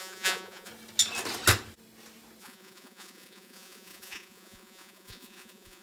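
Oven door and tray being handled: a few knocks and a sharp clunk about one and a half seconds in, then only a faint steady hum.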